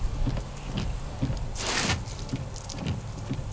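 Trico Neoform beam wiper blades sweeping across a wet windshield, heard from inside the cab over a steady low hum, with faint scattered clicks and one louder swish about halfway through.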